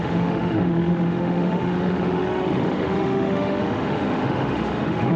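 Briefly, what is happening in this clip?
Seat Leon Cupra's turbocharged four-cylinder engine, heard from inside the cabin, accelerating hard through the gears. Its pitch climbs and drops suddenly at each upshift.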